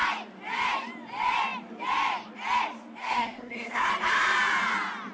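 A group of schoolchildren chanting together in unison: six short shouts in a steady rhythm, a little over half a second apart, ending in one long cheer.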